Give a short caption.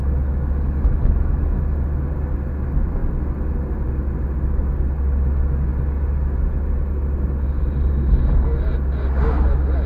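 Car cabin noise while driving on a city street.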